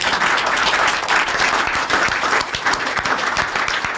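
An audience applauding: many hands clapping at once in a dense, even patter.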